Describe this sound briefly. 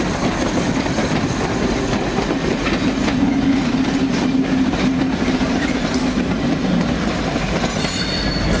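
Railway coaches rolling past close by, wheels clacking over the rail joints.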